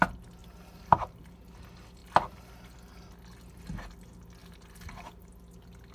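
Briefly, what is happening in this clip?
Wet squelching of cooked egg noodles being folded into a creamy soup-and-broth sauce in a large pot with a plastic spoon, with several sharp knocks of the spoon against the pot.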